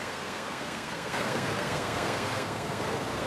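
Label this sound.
dam spillway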